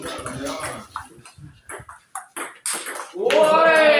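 Table tennis ball clicking off the bats and the table during a rally, with some voices. About three and a half seconds in comes a person's loud, drawn-out shout that falls in pitch.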